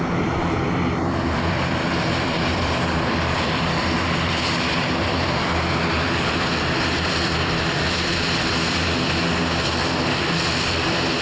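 ATR 72 turboprop airliner's twin engines and propellers running, a steady low multi-tone propeller hum with a hiss above it.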